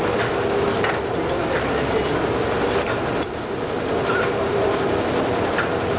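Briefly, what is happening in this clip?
Wire nail making machine running steadily, a continuous mechanical clatter of repeating strokes.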